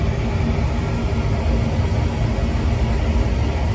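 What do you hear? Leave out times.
Beckett oil burner firing on a Slant/Fin Intrepid oil-fired cast iron boiler: a loud, steady rumble of flame and blower with a low hum underneath.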